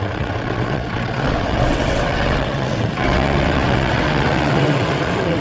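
Sonalika DI 55 DLX tractor's diesel engine working steadily under load while pulling a KS super seeder. The sound shifts abruptly about two and a half seconds in, and voices come in near the end.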